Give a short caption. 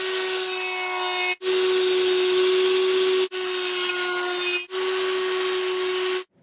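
Dremel rotary tool running at high speed against the brass and oak-veneer edge of a small box, a steady whine with grinding noise, in a series of short runs broken by cuts.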